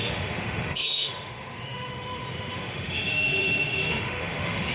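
Busy road traffic at a junction, engines running, with vehicle horns honking several times; the loudest is a short blast about a second in.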